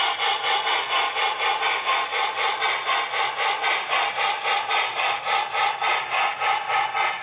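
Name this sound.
steam locomotive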